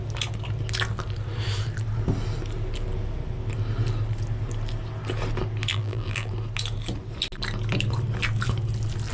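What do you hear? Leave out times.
Close-miked chewing and wet, sticky mouth sounds of a person eating rice and chicken curry by hand, many small clicks and smacks, over a steady low hum.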